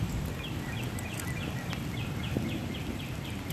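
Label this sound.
rain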